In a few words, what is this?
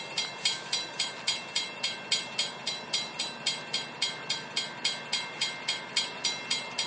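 crossing bell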